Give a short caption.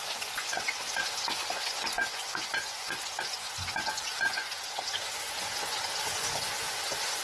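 Chopped onions sizzling as they fry in hot oil in an aluminium pot.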